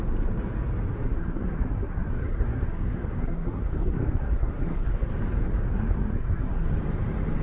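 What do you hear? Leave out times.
A car being driven at a steady pace: an even, low rumble of engine and tyre noise with no sudden events.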